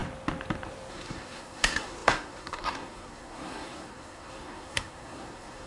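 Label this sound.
ink pad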